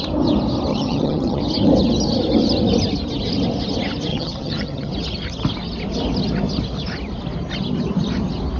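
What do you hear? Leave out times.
Footsteps crunching through snow at a walking pace.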